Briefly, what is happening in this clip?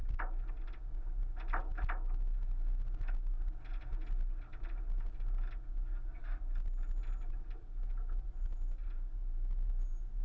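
A 1999 Subaru Forester crawling over a rutted dirt and loose-stone track: a steady low rumble heard from a roof-mounted camera, broken by scattered knocks and clunks at uneven intervals.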